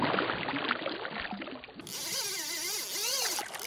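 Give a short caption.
Fly line being stripped in with fast pulls, hissing through the rod guides and over the fingers in a run of rising and falling whines, one per pull. Before that come a few knocks and rustles of handling, the loudest sounds here.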